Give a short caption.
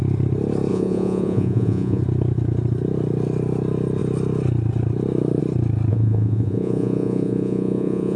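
125 cc pitbike's single-cylinder four-stroke engine running under load, its note rising and falling repeatedly with the throttle, and the bike rattling over a rough dirt track.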